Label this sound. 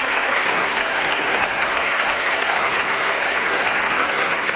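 audience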